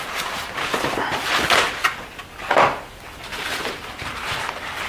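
Handling noises on a work surface: light rustling, with two sharp knocks about a second apart near the middle.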